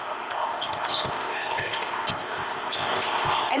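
Basketball being dribbled on a hardwood court during an NBA game: a series of sharp, irregular bounces over the low hum of a large, mostly empty arena.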